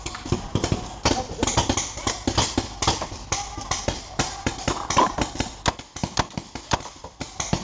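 Paintball markers firing in quick, uneven strings of sharp pops, several shots a second.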